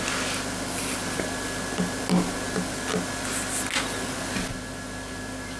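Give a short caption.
About half a dozen sharp plastic clicks and taps from felt-tip markers being handled on a table.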